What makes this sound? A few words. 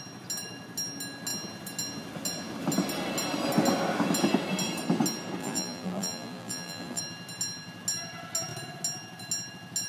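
level crossing bell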